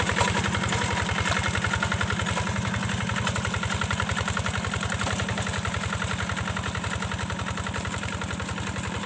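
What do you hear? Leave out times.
Single-cylinder diesel engine of a two-wheel hand tractor running steadily under load as it drags a levelling plank through paddy mud, with an even chugging firing rhythm. It grows steadily fainter as the tractor moves away.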